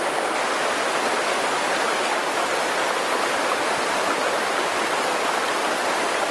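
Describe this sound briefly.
Steady rush of running stream water, an even noise that does not change.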